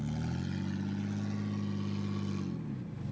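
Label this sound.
car engine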